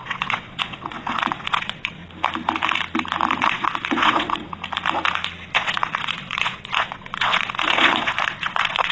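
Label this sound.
plastic packaging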